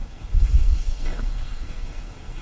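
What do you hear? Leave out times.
Dull low thumps and rumble on a bass boat as an angler works a fishing rod.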